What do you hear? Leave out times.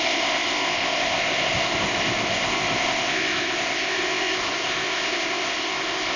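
Brushed motors of a micro quadcopter whining steadily in flight over a constant hiss.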